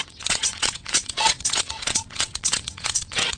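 Clear plastic packaging crinkling and rustling as it is handled, in quick, irregular rustles.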